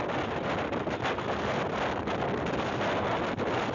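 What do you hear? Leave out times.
Heavy wind buffeting the microphone while riding in an open moving vehicle, mixed with steady road and vehicle noise.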